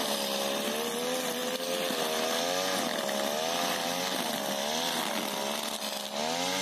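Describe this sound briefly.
STIHL petrol brush cutter running at high revs while cutting grass, its engine pitch wavering up and down over and over as the load and throttle change.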